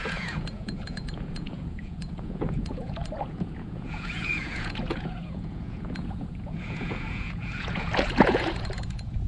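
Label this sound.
fish splashing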